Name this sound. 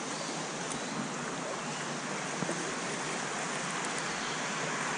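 stream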